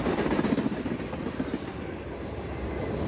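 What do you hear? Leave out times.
Freight train cars (tank cars, boxcars and gondolas) rolling past.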